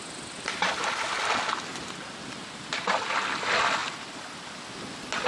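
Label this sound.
splash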